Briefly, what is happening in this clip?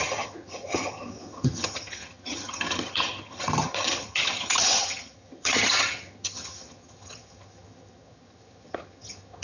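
A person slurping and chewing instant cup noodles.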